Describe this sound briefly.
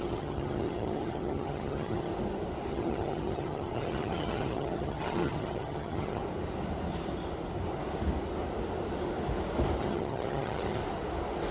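R62A subway car running at speed, heard from on board: a steady rumble of wheels on rail, with a few sharp clicks as the wheels cross rail joints.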